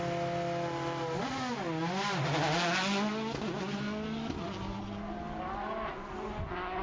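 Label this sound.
rally car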